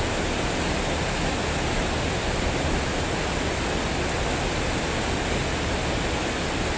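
Steady rain falling: an even hiss with no single drops standing out.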